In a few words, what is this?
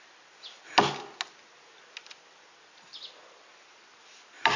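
wood chopping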